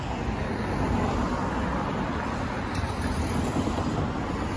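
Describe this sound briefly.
Road traffic passing through a street-level rail crossing.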